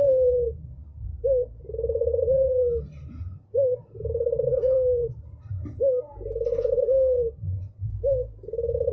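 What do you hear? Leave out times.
Albino Barbary dove (puter) cooing over and over.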